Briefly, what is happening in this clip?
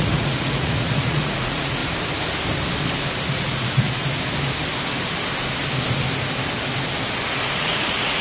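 Heavy rain pouring down steadily on paving and trees, an even hiss.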